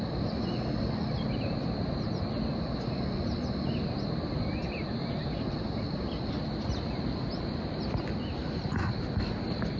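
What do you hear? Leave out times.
Insects trilling faintly in a steady, high, finely pulsed tone, like crickets.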